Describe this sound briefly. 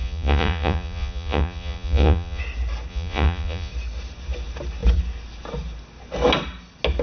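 Threading a brass unloader fitting into an Annovi Reverberi pressure-washer pump head and fitting a combination wrench to it.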